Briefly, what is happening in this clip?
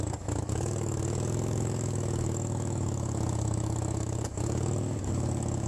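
Motorcycle engine running while riding, heard close-up from low on the bike's engine guard: a heavy low rumble whose pitch rises and falls with the revs, with a few sharp knocks from the road and mount.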